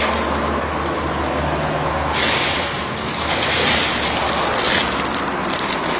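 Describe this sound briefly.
Paper wrapping rustling and crinkling as boots are lifted out of their box.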